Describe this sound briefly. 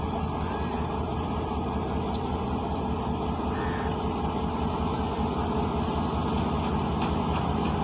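GMCU-15 diesel-electric locomotive's engine running with a steady low throb as the locomotive rolls slowly past at the head of a freight train.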